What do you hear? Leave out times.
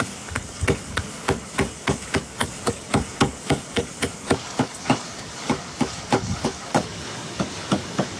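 Meat cleaver chopping lamb into mince on a wooden log chopping block.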